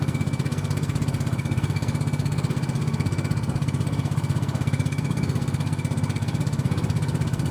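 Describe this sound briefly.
Engine of a motorised bangka (outrigger boat) running steadily under way, heard from on board: a loud, unchanging low drone.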